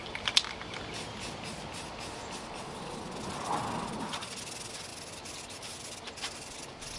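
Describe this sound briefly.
Aerosol can of self-etch primer.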